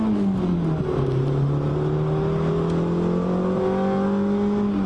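Nissan SR20VE four-cylinder engine in a 200SX SE-R, heard from inside the cabin, pulling hard under acceleration. It revs up, drops about half a second in as it shifts up a gear, climbs slowly in the next gear, then falls off near the end.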